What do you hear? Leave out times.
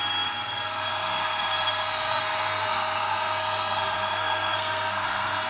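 Makita RT0700C trim router on a hobby CNC machine, spinning a 6 mm two-flute end mill and cutting 3 mm deep into plywood.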